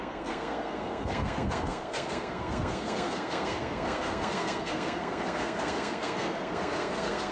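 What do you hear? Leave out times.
New York City subway train arriving along the platform.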